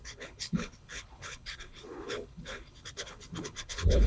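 Colouring in on paper: quick scratchy back-and-forth strokes, about six a second, with a dull bump near the end.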